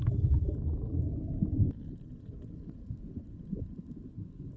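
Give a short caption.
Muffled underwater rumble of water moving past a submerged camera as a diver swims over a coral reef.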